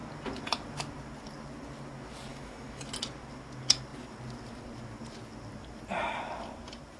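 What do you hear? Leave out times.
Sparse light clicks and taps of a hand tool on the metal and plastic parts of an old CRT monitor, as a fastener is turned at without coming loose, over a faint low hum.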